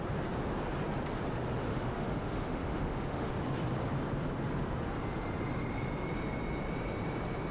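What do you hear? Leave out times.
A 2000 W home-built electric bike being ridden at speed: a steady rushing noise.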